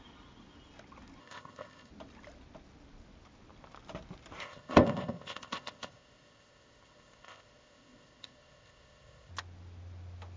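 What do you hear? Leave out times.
Knocks and clicks as a crappie is landed into a small aluminium boat.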